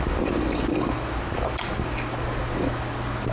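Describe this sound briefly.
Close-miked eating sounds: broth sipped and slurped from a glass bowl, with a few sharp clicks.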